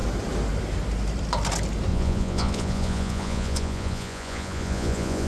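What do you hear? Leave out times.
Steady sea surf and wind on the microphone.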